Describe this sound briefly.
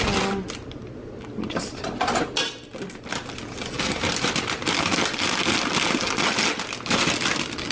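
Plastic bag crinkling and dried chile peppers crackling as they are pulled out, broken open and dropped into a stainless steel bowl.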